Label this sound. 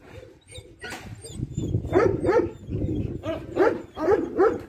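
dog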